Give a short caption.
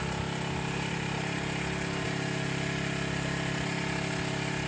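A small engine running steadily, an even drone with a constant pitched hum that does not rise or fall.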